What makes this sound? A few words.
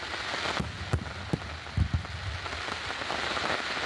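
fireworks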